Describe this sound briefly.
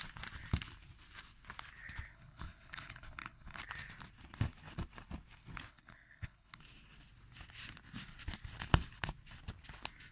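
Fingers scratching dried strawberry pulp and seeds off newspaper, the paper crinkling and rustling in a run of small scratches and crackles.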